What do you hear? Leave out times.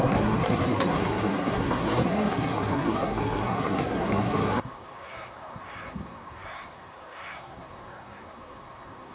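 Car driving slowly on a gravel driveway, heard from inside the cabin.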